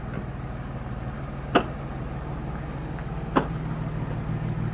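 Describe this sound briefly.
Car engine running at low revs as a car towing a small caravan creeps closer, its steady hum growing gradually louder.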